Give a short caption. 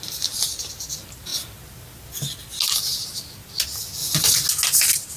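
Chocolate bar wrappers crinkling and tearing as they are handled and torn open, in short bursts with quiet gaps between.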